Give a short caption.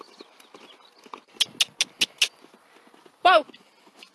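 A horse moving about a dirt pen.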